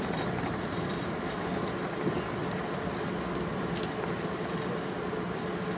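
Train running at speed, heard from inside the carriage: steady running noise with a faint low hum and a few light ticks.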